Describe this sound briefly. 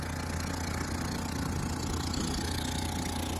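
Motorboat engine running steadily at cruising speed with a low, even hum, heard from aboard the wooden boat.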